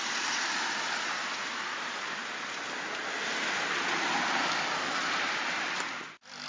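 Steady road traffic noise, a hiss of tyres and engines going by, broken by a brief dropout about six seconds in, after which a low engine hum is heard.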